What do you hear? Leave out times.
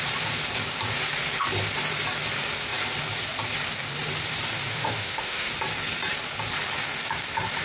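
A spoon clinks a few times against a ceramic bowl, ringing lightly, as sauces are stirred together.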